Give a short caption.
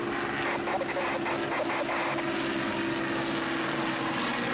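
Two Hawker Nimrod biplanes and a Hawker Sea Hurricane flying past overhead in formation, their Rolls-Royce V12 piston engines (Kestrels in the Nimrods, a Merlin in the Hurricane) running together as several engine notes.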